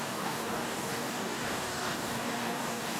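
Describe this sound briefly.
Tokaido Shinkansen N700A-series train passing at reduced speed through heavy snow.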